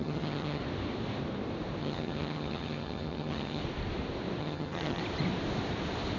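Ocean surf washing steadily, with wind on the microphone; the sound shifts a little just past four and a half seconds in.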